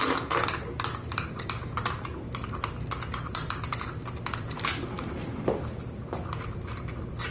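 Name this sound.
ratchet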